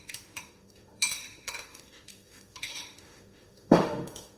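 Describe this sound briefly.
Metal spoon clinking and scraping against a bowl of fried noodles as it stirs them: a series of short ringing clinks.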